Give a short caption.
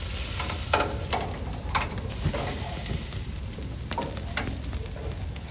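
Heart, liver and kidney kebabs and melted fat sizzling over a hot grill, with frequent crackles and pops and the clink of metal skewers being turned.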